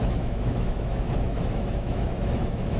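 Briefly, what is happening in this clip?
Steady low drone of a bus cruising at highway speed, its engine and tyre noise heard from inside the driver's cab.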